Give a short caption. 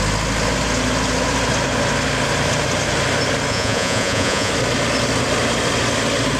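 Caterpillar D5H crawler dozer's diesel engine running hard as it pushes dirt.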